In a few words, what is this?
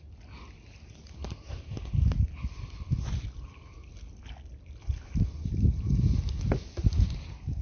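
wind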